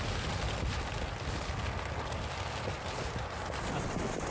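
Heavy rain falling on a camping tent's fabric, heard from inside: a steady hiss with scattered sharp drop hits.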